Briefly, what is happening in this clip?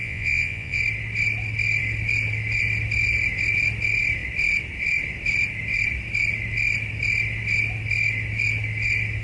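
Frogs calling at a pond.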